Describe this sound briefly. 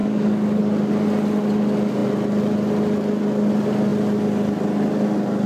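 Craftsman riding lawn tractor running steadily while mowing, its engine and spinning deck blades cutting tall grass.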